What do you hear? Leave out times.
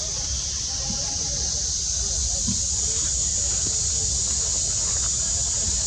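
A steady, high-pitched drone of forest insects, unchanging throughout, with a low rumble underneath.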